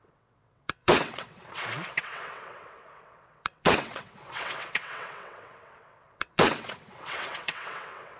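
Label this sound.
rifle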